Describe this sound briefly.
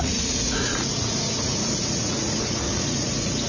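Steady, loud hiss of air rushing into an OXY-AIR 32 portable soft-shell hyperbaric chamber as it pressurizes.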